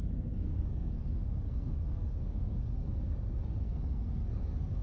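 Steady low rumble of road and engine noise inside a Dodge pickup's cab cruising at highway speed.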